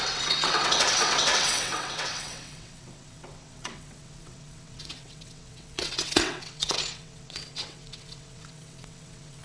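Glass shattering, with the shards tinkling and clattering down for about two seconds as the sound fades. After it come a few scattered knocks and clicks over a low steady hum.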